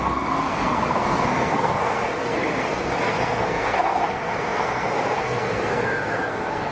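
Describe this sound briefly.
Passenger train passing through the station.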